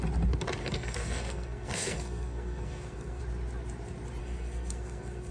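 A metal mesh sieve handled over a stainless steel mixing bowl as almond flour is poured in and sifted, with a few light knocks and scrapes in the first two seconds, then a soft, even shaking. A steady low hum runs underneath.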